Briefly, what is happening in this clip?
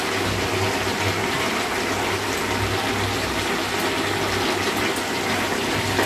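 Chicken curry simmering in its own juices in an uncovered aluminium pot on a gas stove: a steady watery hiss.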